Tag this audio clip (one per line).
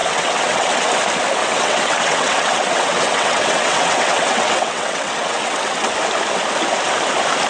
Pools
Waterfall